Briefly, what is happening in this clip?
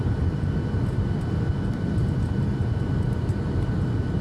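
Steady low rumble of jet engines and rushing air inside an airliner's cabin on final approach, with two faint steady whining tones above it.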